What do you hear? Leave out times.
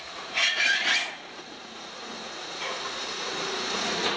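Corrugated sheet-metal roofing panel scraping and rubbing against the steel pipe frame as it is slid into place.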